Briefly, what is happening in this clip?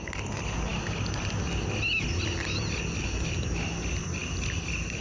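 Water sloshing and a fishing net being handled at the edge of a flooded river, over a steady low rumble, with a pulsing high trill that comes and goes in stretches and a couple of short bursts of rustling and splashing.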